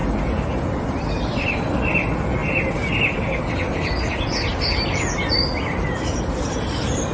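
A songbird singing in the background: a run of short, quick chirps, then higher, busier notes.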